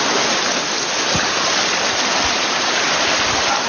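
Steady rush of running stream water, with a few soft low thumps.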